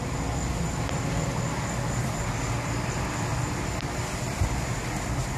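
Steady low rumble inside a parked car, with a thin, steady high-pitched drone over it and a couple of faint clicks.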